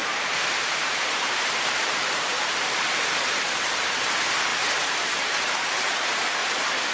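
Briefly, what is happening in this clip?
Steady rain falling, an even, unbroken hiss that neither swells nor fades.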